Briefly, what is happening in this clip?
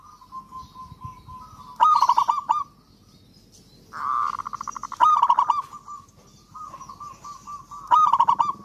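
Zebra dove (perkutut) cooing: a series of repeated phrases, each a quick run of rolling notes at one steady pitch, with short pauses between.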